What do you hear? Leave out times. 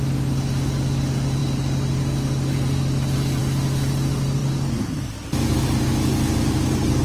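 A towing boat's engine drones steadily under the hiss of churning wake water.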